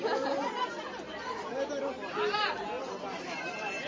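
Several people talking over one another: lively overlapping chatter.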